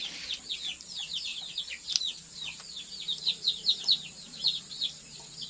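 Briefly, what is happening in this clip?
Chickens peeping.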